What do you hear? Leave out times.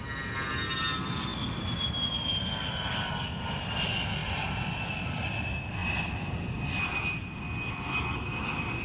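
Jet aircraft engine.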